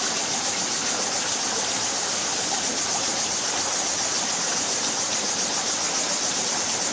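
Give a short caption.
Mountain stream water running over rocks, with a small cascade spilling between boulders: a steady, unbroken rush.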